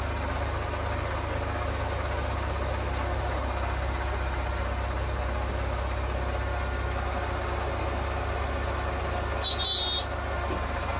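Heavy truck engine idling steadily, a constant low rumble. There is a brief high-pitched chirp about nine and a half seconds in.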